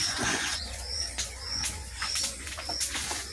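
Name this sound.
bird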